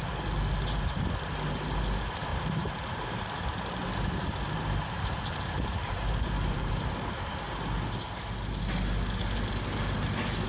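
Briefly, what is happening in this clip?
Passenger train rolling through station trackwork, its wheels clacking over rail joints and points, with a steady low hum beneath.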